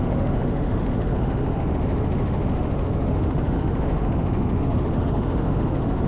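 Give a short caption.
Cabin noise of a Robinson R66 turbine helicopter in flight: a loud, steady rotor and engine drone with a constant low hum.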